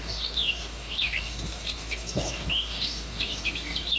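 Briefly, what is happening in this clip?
Many small birds chirping continuously, with a few knocks now and then.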